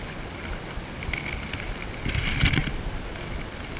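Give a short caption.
Spinning rod and reel being handled and reeled: faint reel winding noise with a few sharp clicks.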